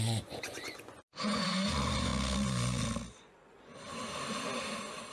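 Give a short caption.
Sleeping dogs snoring.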